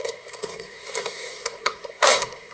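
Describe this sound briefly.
Plastic housing of a Philips Wake-up Light being pried apart with a thin tool: light clicks and scrapes.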